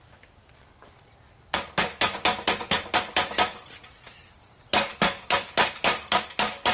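Mallet hammering on thick green-insulated 6-gauge copper wire laid across a wooden workbench: two quick runs of about a dozen strikes each, about six a second, with a pause of about a second between.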